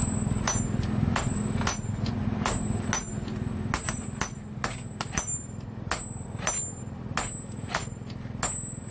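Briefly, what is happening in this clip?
Hammer blows on a red-hot adze-axe head held on a steel anvil, each strike with a high ringing tone.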